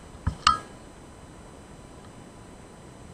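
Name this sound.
air rifle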